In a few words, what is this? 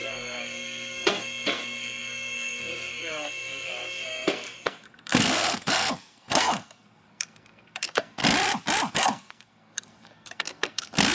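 car lift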